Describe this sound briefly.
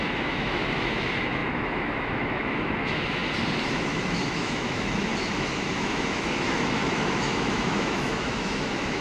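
Running noise of an R160 subway car heard from inside the car: a loud, steady rumble of the train moving through the tunnel, with a faint steady high whine above it.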